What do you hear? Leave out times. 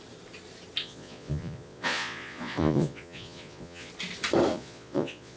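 Close-miked eating sounds: bibim-myeon noodles slurped and chewed.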